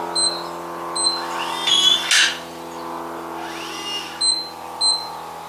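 Hugolog HU04 touchscreen smart deadbolt: short keypad beeps as a code is tapped in, then a brief rising motor whir ending in a sharp clunk about two seconds in as the deadbolt retracts. A fainter rising whir and two more beeps follow in the second half.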